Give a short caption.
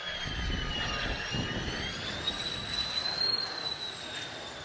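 Mitsubishi F-2 fighter's single GE F110 turbofan on a low landing approach.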